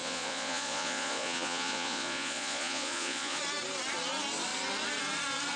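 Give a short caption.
Several gas-powered 5th-scale RC off-road trucks' small two-stroke engines racing together, many overlapping engine notes revving up and falling off constantly as they throttle through the track.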